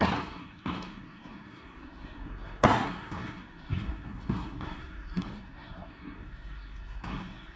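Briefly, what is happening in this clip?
Padel rally: about a dozen sharp pocks of the ball off solid padel rackets and bounces on the court, irregularly spaced.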